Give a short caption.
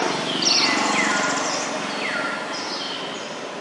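Several birds calling.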